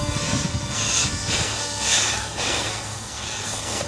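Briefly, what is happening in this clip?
Small electric motor and propeller of a radio-controlled model airplane in flight overhead, a steady whine in several tones.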